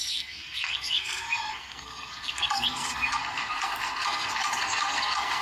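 Miniature hand-cranked tractor engine model being cranked and catching, running with a rapid ticking from about two and a half seconds in. Birds chirp before it starts.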